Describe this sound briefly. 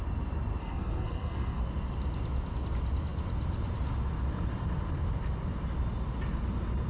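Wind rumbling on the microphone.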